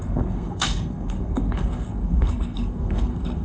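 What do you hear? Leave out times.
A person chewing and eating beef steak close to the microphone: a continuous run of soft mouth clicks and smacks, with a few sharper clicks.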